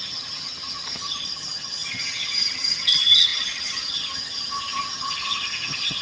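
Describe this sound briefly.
Insects trilling steadily.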